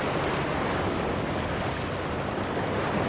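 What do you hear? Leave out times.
Waves breaking and churning.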